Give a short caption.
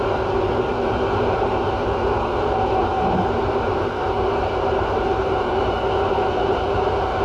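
Regional train running steadily along the track, heard from inside its unoccupied rear driver's cab: a continuous rumble and hum.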